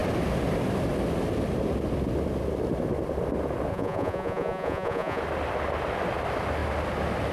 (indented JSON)
{
  "title": "花蓮市民有里, Hualien County - Waves",
  "date": "2016-12-14 16:02:00",
  "description": "Waves sound\nZoom H2n MS+XY +Spatial Audio",
  "latitude": "23.98",
  "longitude": "121.62",
  "timezone": "GMT+1"
}